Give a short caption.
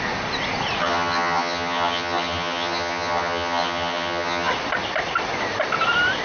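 Belgian d'Uccle bantam hen giving soft, low clucks now and then while dust bathing, faint.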